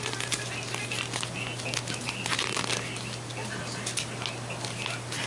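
Yellow adhesive tape crinkling and crackling as it is pulled and pressed around a rolled paper tube. Scattered sharp clicks, a denser patch of crackle about midway and two louder snaps near the end, over a steady low hum.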